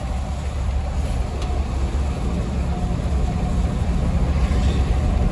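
Mercedes-Benz 1626 coach on the road: a steady low engine drone mixed with road and tyre noise.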